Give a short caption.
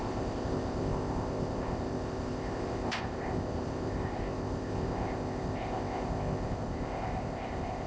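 Carrier dual-circuit rooftop air-conditioning unit running steadily, its two three-phase Tecumseh hermetic compressors and condenser fan on while the refrigerant charge is checked, giving an even, steady hum.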